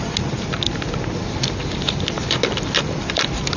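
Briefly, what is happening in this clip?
Cats chewing dry kibble, a quiet run of small irregular crunching clicks.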